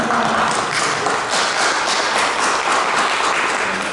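Audience applauding: many hands clapping together in a steady, dense patter.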